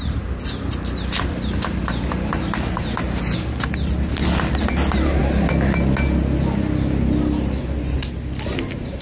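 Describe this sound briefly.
A heavy cleaver chopping and shaving a fresh bamboo shoot on a wooden block.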